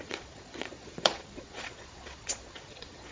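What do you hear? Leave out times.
A person chewing and biting into a taco and cucumber slices, close to the microphone: soft, faint mouth sounds with scattered crisp crunches and clicks.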